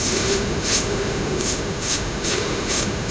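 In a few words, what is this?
safety razor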